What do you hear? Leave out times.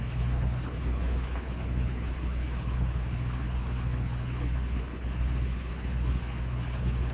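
A large boat's engine running steadily: a low, even drone with no change in pitch, and a few faint ticks over it.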